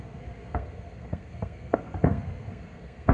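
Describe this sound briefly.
Aerial fireworks shells bursting: about a dozen irregular booms, each trailing off in an echo.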